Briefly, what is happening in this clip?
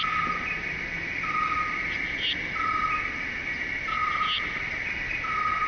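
Steady insect trill.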